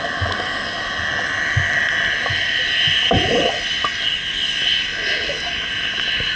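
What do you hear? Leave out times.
A boat on the sea: a steady hiss of water and motor noise.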